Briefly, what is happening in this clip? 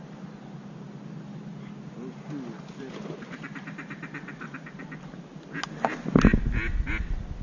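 Ducks quacking.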